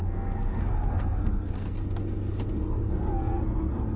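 Alfa Romeo 156's 1.9 JTD four-cylinder turbodiesel engine running hard under track driving, with tyre and road noise, heard from inside the cabin as a steady loud drone.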